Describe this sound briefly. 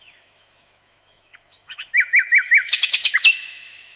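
A songbird singing in separate phrases of fast trills and rapidly repeated high notes, with pauses between them.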